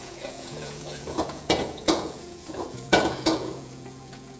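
Metal ladle stirring and mixing biryani rice in an iron kadai, scraping along the pan and knocking against it with four sharp clanks around the middle.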